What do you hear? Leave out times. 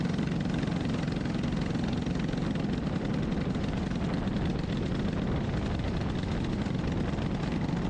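Racing kart engine running steadily at a nearly constant pitch, wavering only slightly, with no rising or falling revs.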